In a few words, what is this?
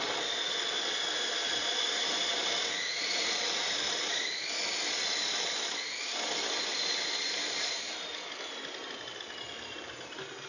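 cut-off saw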